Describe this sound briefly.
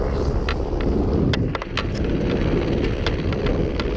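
AS350 single-engine turbine helicopter flying in and coming to a hover nearby.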